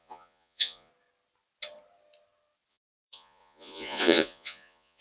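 Close-up eating sounds: a few short sharp clicks about a second apart, then a slurp of rice porridge off a metal spoon about four seconds in, the loudest sound, followed by two more clicks.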